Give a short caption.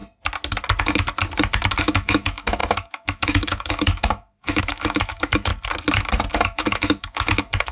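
Typing on a Womier WK61 60% hot-swap mechanical keyboard with pudding keycaps.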